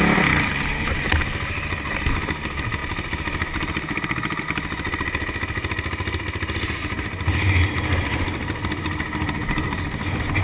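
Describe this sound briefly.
Dirt bike engine running under load, its pitch rising and falling as the throttle is worked.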